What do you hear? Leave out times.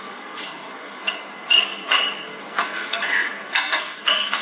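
Metal spoon and fork clinking and scraping against ceramic bowls while eating.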